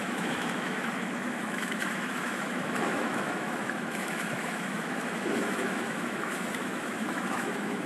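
Steady wash of splashing water in an indoor swimming pool, from swimmers' freestyle strokes and kicks.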